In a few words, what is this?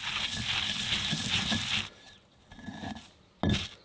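mortar and pestle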